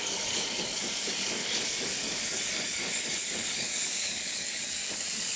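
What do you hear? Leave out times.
Railway rotary snowplow working through deep snow.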